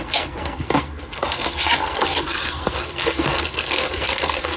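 Plastic wrapping crinkling in short, irregular rustles as hands pull the contents out of an opened cardboard trading-card box.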